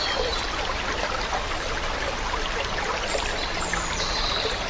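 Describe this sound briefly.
Steady rush of flowing water, like a stream, with short high chirps scattered through it.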